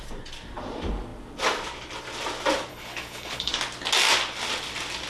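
Footsteps and a drawer being opened, rummaged through and shut: a string of short knocks and scrapes, with a louder clatter about four seconds in.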